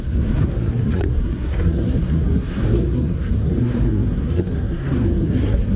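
Heavy wind rumble on the microphone of a camera carried along at skiing speed, with a few short clicks and scrapes of skis and poles on a groomed cross-country ski track.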